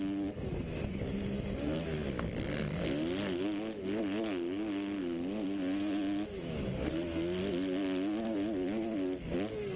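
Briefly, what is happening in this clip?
Motocross dirt bike engine ridden hard and heard up close.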